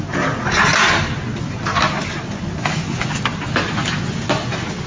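Clicks and knocks from a glass office door with a metal pull handle being opened, the loudest about half a second in, followed by a few footsteps on a hard floor.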